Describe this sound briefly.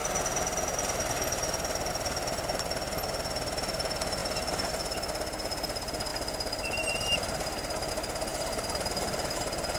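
A 17- to 18-tonne crawler bulldozer running under load as it pushes soil along an earth dam, its engine working steadily. A thin high whine runs through it, slowly wavering in pitch.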